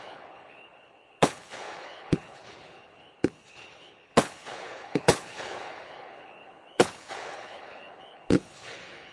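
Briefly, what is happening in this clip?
Firework cake (FAE Scorpion Sting, 25 shots with snakes and strobes) firing shot after shot.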